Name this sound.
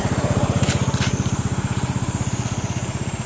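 engine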